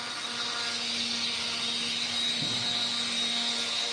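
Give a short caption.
A machine running steadily, with a loud hiss and a constant high whine.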